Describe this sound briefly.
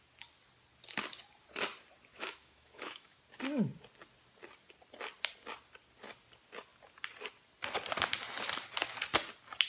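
Thick potato chips (Rap Snacks Sour Cream with a Dab of Ranch) crunching as a person bites and chews them.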